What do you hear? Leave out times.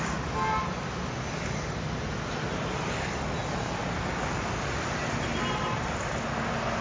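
Steady traffic noise from a busy city road, with motorbikes and cars passing close by.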